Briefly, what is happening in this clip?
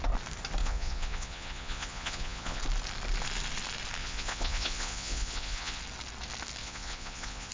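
Two eggs sizzling as they fry in a two-hole nonstick egg pan over a gas canister stove, the heat just turned down, with a steady hiss full of fine crackles.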